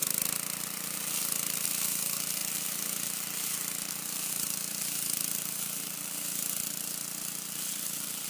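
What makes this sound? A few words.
lawn mower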